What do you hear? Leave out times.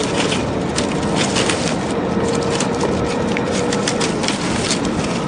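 Twigs, leaves and bark rustling with many small irregular clicks and crackles as a cat climbs through the branches close to the microphone.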